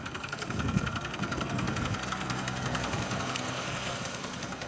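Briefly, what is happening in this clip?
Small moped engine idling with a fast, even putter.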